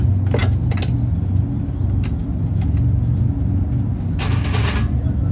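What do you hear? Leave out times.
Metal clicks and clinks of a rotisserie spit rod as a whole raw chicken is threaded onto it by hand.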